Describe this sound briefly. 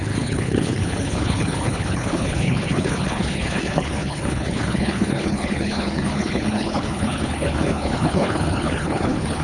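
A small motorbike engine running while riding through town traffic, with road and wind noise on the microphone.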